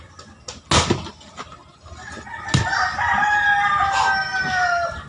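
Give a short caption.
An axe chopping firewood on a block.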